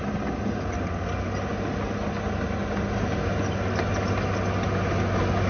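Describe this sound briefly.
Heavy diesel engine of earthmoving machinery running steadily.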